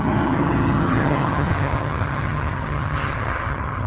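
A road vehicle driving past, its tyre noise swelling in the first second and then slowly fading. Two low thumps sound about half a second and nearly two seconds in.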